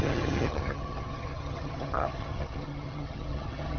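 Jeep Wrangler's engine running low and steady as it crawls down a steep rock ledge. A loud low rumble cuts off abruptly under a second in, and a brief croak-like call sounds about two seconds in.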